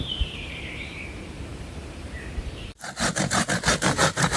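A hand saw cutting wood, starting about three seconds in, in quick even back-and-forth strokes, about five a second. Before it, faint outdoor ambience with a brief high, falling call.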